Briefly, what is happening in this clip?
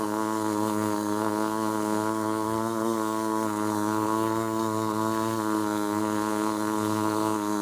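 Sachs Dolmar KMS-4 chainsaw's single-rotor 58 cc Wankel rotary engine running at high speed under load while the chain cuts through a log.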